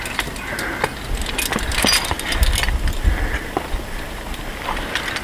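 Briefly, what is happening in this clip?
Metal climbing gear clinking and scraping against rock as a climber moves, with many scattered sharp clicks.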